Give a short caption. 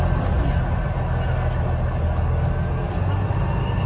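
Bus engine running with a steady low drone, mixed with road noise, heard from inside the passenger saloon while the bus drives along.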